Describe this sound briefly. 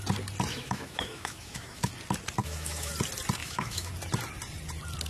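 Hands squeezing wet grated coconut in a steel bowl, with repeated squelches and drips.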